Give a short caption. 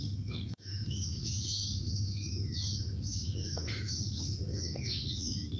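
Small birds chirping over and over, many short calls at once, over a steady low background hum.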